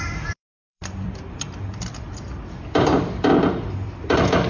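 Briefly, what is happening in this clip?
Ratchet wrench and socket clicking and clinking on the 10 mm exhaust manifold nuts as they are undone, with scattered clicks early on and two quick runs of rapid ratcheting later.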